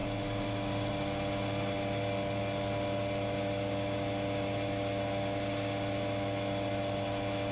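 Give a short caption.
Grain vacuum running steadily while pulling soybeans out of a bin: a constant mechanical drone with a steady multi-tone whine.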